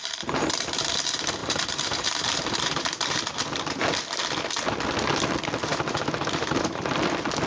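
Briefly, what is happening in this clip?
Dry cat food (kibble) rattled in its container to call the cat to its food. A few quiet rustles and clicks come first.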